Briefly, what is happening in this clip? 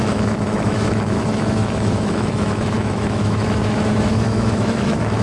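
Small quadcopter drone's propellers and motors buzzing steadily close to the microphone, the pitch shifting up and down a little as it manoeuvres.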